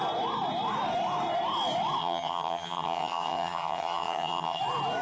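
Fire engine siren on a fast yelp, its pitch sweeping up and down about three times a second, over the noise of a large crowd.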